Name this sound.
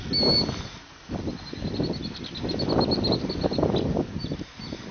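wind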